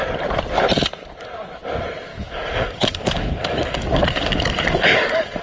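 Footsteps and rustling as a player moves over dry ground and undergrowth, with a loud scuff about a second in and two sharp cracks a quarter second apart about three seconds in.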